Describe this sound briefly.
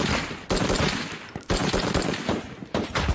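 Battle gunfire.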